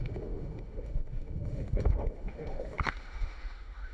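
Muddy water sloshing and gurgling, heard muffled and rumbling with the microphone under the water, as a person is pushed through a flooded tunnel; a couple of sharp knocks about two and three seconds in.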